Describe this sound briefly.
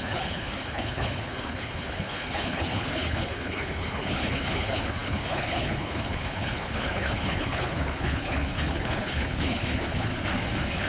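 Long container freight train rolling past, its wagon wheels clattering steadily over rail joints and pointwork, with a faint squeal of wheels on the rails.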